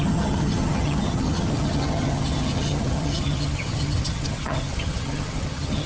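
Wind buffeting the microphone, dying away, with small birds chirping in short high notes throughout and one sharp click a little before four and a half seconds in.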